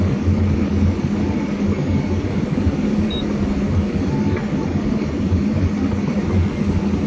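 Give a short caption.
Forestry harvester's diesel engine running steadily under load.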